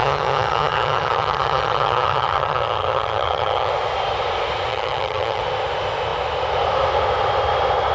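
Boeing 737's twin CFM56 jet engines running on the runway as the airliner begins its takeoff roll: a steady jet rush with a thin whine that climbs in pitch near the end as thrust builds.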